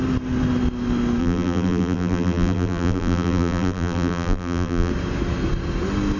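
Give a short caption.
Honda CBR954RR's inline-four engine under way.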